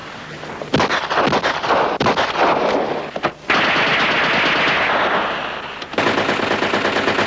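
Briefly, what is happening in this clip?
Machine-gun fire with rifle shots: long rapid strings of fire that start and stop several times.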